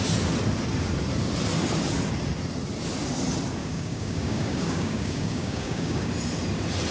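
Double-stack intermodal container train rolling past below, a steady rumble of wheels on rail with faint brief hisses every second or so.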